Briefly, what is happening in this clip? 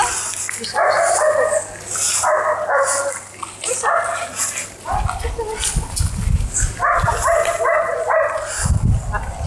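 A dog barking in quick repeated series, with short pauses between the runs of barks.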